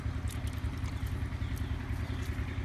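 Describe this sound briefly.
A small engine running steadily with a low drone, and scattered light clicks.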